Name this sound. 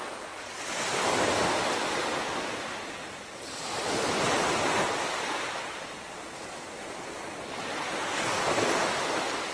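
ocean waves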